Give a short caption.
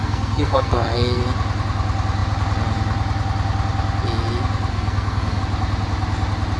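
An engine idling steadily with a fast, even low pulse.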